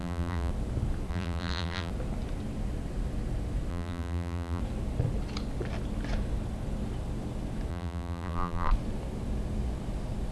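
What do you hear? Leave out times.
A person chewing a mouthful of bacon burger close to the microphone, with faint crunches and soft mouth clicks.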